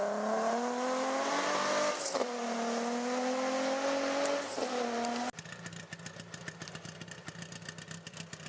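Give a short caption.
Rally cars accelerating hard away from a stage start one after another, engines revving up and dropping through gear changes.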